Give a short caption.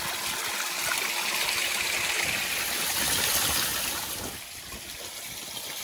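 Water from a Flowclear filter pump's return jet splashing steadily into a stock tank pool, with the pump primed and pushing strong flow.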